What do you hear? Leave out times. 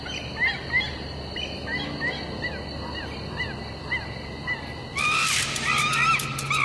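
Bird-like animal calls: quick repeated chirps and short upward-sweeping whistles over a steady high whine.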